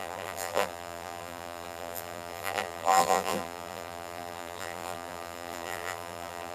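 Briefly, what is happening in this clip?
Scattered light clicks and taps of a plastic trigger-switch assembly and small tools being handled on a work mat.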